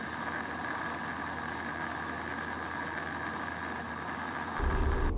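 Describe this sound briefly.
Airbus A320-family jet airliner heard from inside the cabin.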